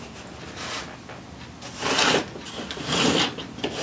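Short rubbing and scraping noises of thin wooden planking strips being handled against the workbench, four brief swishes, the loudest about two and three seconds in.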